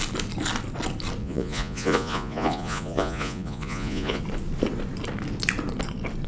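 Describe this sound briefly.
Close-up biting and chewing of chocolate-covered marshmallow sweets with wafer bases: the chocolate shells and wafer crack and crunch under the teeth, with chewing in between. Several sharper cracks stand out.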